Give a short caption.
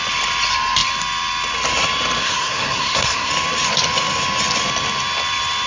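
Hydraulic pump of a radio-controlled model excavator whining steadily, dipping briefly in pitch now and then as the arm and bucket work. Sharp clicks and knocks of gravel against the steel bucket.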